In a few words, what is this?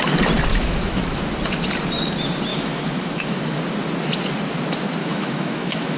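water splash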